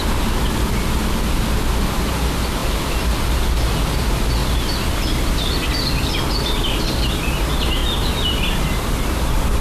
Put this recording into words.
The mellow spring wind playing with the leafes. Recorded in the early afternoon while walking at the Hoscheid Klangwanderweg - sentier sonore. Hoscheid, Wind in den Bäumen, Der sanfte Frühlingswind spielt mit den Blättern. Aufgenommen am frühen Nachmittag bei einem Spaziergang auf dem Klangwanderweg von Hoscheid. Hoscheid, vent dans les arbres, Le doux vent du printemps jouant avec les feuilles. Enregistré en début d’après-midi en promenade sur le Sentier Sonore de Hoscheid. Projekt - Klangraum Our - topographic field recordings, sound art objects and social ambiences